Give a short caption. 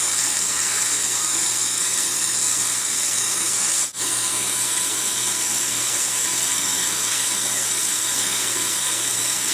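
Steady high hiss of dental operatory equipment: the air-water spray of an Er,Cr:YSGG dental laser handpiece with suction running during soft-tissue work.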